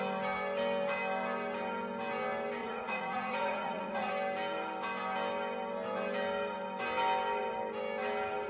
The church bells at the Mother Gods Procession day.